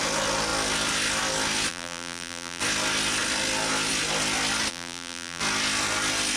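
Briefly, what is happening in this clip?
Pneumatic planishing hammer running steadily, its fast hammering on a welded steel dash panel making a loud, continuous buzz.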